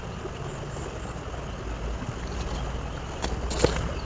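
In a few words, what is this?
rooster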